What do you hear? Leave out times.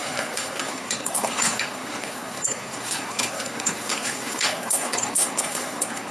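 Metal dog-collar tags and a leash clip jingling in short, irregular clinks as two black Labradors scuffle over a leash.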